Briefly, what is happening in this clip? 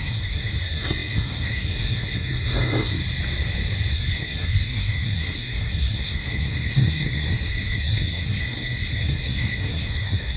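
Steady night chorus of crickets: a continuous high trilling drone over a low steady rumble.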